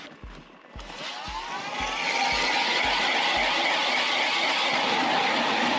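Gas-powered ice auger's engine revving up about half a second in, then running steadily at full throttle as the spiral bit bores through the lake ice.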